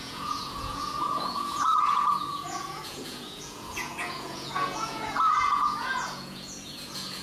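Zebra dove (perkutut) cooing in rapid pulsed coo phrases, loudest about one and a half and five seconds in. Faint high chirps of small birds sound around it.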